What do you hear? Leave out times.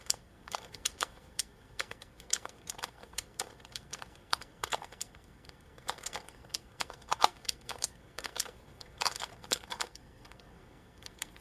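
Plastic Skewb puzzle being turned by hand: irregular runs of quick clicks and clacks as its corners rotate.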